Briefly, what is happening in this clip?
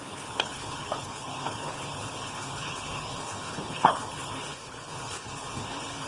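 Marinated mutton liver sizzling steadily in hot oil and fried grated onion on a tawa, stirred with a wooden spatula, with a few sharp taps and pops scattered through it.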